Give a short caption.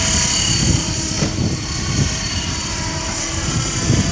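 Outrage Fusion 50 radio-controlled model helicopter in flight, its rotor and motor whine gliding up and down in pitch as it manoeuvres.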